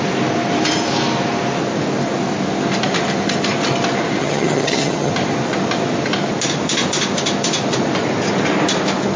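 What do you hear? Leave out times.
Steady foundry machinery noise with scattered clicks.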